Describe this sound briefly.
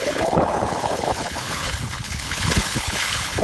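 Wind rushing and buffeting over the microphone of a skier moving downhill, with skis scraping over the snow; the rushing swells and fades unevenly.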